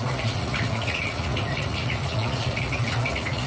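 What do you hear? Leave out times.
Tap water running into a kitchen sink as dishes are washed, with a few sharp knocks of dishware.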